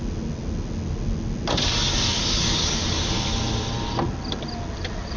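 A car's power window winding down for about two and a half seconds, starting suddenly and stopping with a click. The car's low road rumble runs underneath.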